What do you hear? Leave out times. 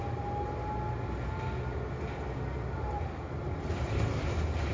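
Interior ride noise of a New Flyer XD40 diesel city bus under way.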